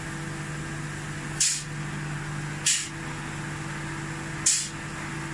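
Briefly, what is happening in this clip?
Loud steady drone of ship-painting machinery.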